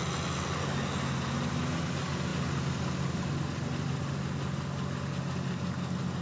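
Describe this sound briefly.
Small Kubota tractor's diesel engine running steadily under load as it pulls a levelling board through a flooded rice paddy on steel cage wheels.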